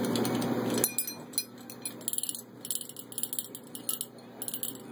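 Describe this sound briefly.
Small brass bells and their metal chains on a hanging parrot toy clinking and jingling irregularly as a parrot swinging beside them knocks them.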